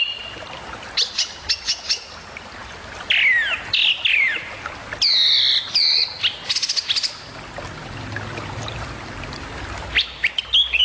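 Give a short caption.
Small songbird singing a loud, varied string of sharp, rapid phrases: quick falling whistled notes, fast high trills and chattering runs, in bursts with brief pauses between them.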